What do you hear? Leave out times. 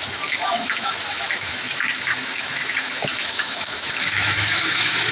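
Heavy rain falling on a paved street.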